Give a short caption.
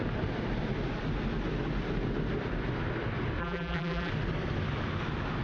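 Ryko SoftGloss XS 2 automatic car wash heard from inside the vehicle's cabin: water spraying and spinning cloth brushes scrubbing against the windows and body, a steady rushing noise.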